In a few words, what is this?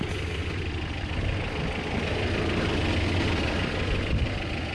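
truck engine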